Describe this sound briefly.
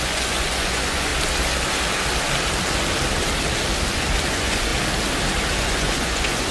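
Steady rain: an even hiss without pauses or changes.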